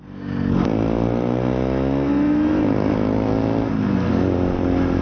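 125cc single-cylinder motorcycle engine accelerating hard, its note rising for about two seconds, then dropping and climbing again as it shifts up.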